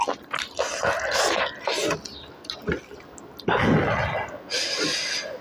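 Close-up eating sounds: wet chewing and lip smacking, with many short, sharp mouth clicks, as rice and beef curry are eaten by hand. A little past halfway comes a longer, noisier stretch of about two seconds, fingers squishing rice and curry on the plate.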